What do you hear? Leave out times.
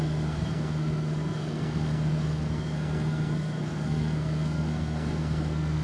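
Cabin noise of a Rockwell Twin Commander Jetprop 840 in flight: the steady drone of its twin Garrett TPE331 turboprops.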